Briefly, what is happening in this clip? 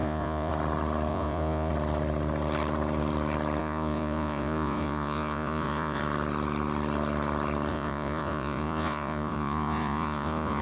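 Kasatka 505 light helicopter's engine and main rotor running steadily as it lifts off and hovers low. The pitch holds constant throughout.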